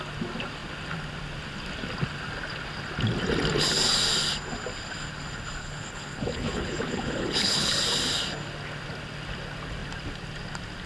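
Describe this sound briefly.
A scuba diver breathing through a regulator underwater, six breaths at a slow, uneven pace.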